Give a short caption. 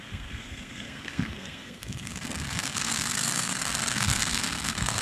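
Black Cat Tropical Thunder ground fountain firework spraying sparks with a loud hissing crackle.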